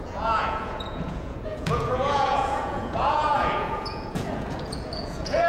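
Basketball game in an echoing gym: short shouted calls from voices on and around the court, and a few sharp knocks of a basketball on the hardwood floor.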